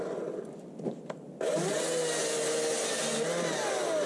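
Two-stroke chainsaw idling low, then revved sharply to full speed about one and a half seconds in and held there while cutting through a log. Its pitch falls as the throttle eases near the end, a brief break follows, and it is revved high again.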